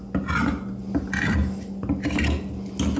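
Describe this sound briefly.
Handheld manual can opener cutting around the lid of a tin can of diced tomatoes.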